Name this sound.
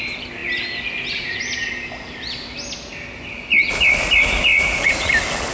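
birds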